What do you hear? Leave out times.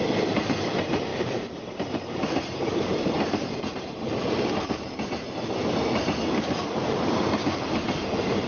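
Container freight train of Koki flat wagons passing close by at speed: a steady, loud rumble and clatter of steel wheels on the rails.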